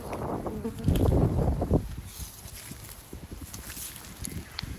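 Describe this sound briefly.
Honeybees buzzing around an opened hive, a faint steady hum.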